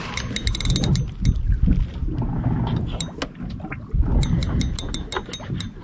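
Spinning reel clicking in quick runs as a hooked nurse shark is reeled in, over a low rumble.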